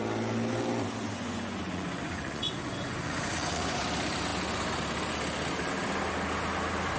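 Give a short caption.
Road traffic: steady noise of passing motor vehicles.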